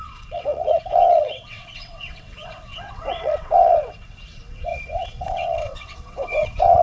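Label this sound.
dove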